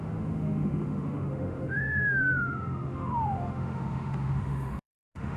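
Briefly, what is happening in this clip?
Car cabin noise while driving in slow freeway traffic: a steady engine and road hum.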